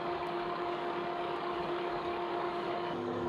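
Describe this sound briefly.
Lucas horizontal boring mill face-milling a heat exchanger plate: a steady machine drone from the spindle drive with the face mill cutting across the plate's rusty, painted surface.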